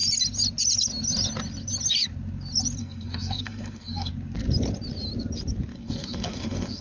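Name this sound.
myna chicks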